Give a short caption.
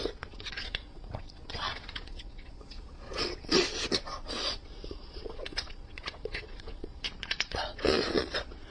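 Close-up mouth sounds of a person eating soft braised beef bone marrow.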